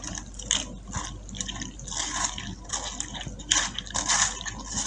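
Fingers mashing and squeezing soaked tamarind pulp in a wire-mesh strainer: irregular wet squelches with liquid dripping into the steel bowl below.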